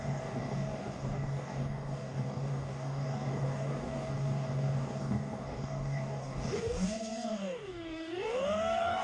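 FPV quadcopter's brushless motors spinning at idle on the ground with a steady hum. About seven seconds in the pitch swoops down and back up as it is throttled for takeoff, then settles into a higher, slowly rising whine as it flies.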